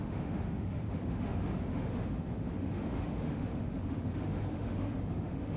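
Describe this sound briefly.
Osaka Metro 30000 series subway train running past close by.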